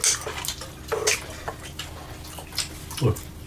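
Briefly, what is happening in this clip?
Metal serving tongs clicking and knocking against a wooden pizza board and plates as pizza slices are lifted and served, a scatter of light, irregular clinks.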